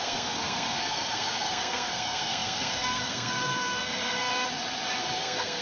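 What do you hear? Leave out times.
CNC wood-carving router running.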